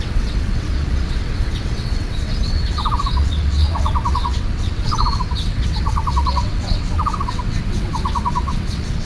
林口社區運動公園, Linkou Dist. - in the Park
in the Park, Birds sound
Sony PCM D50+ Soundman OKM II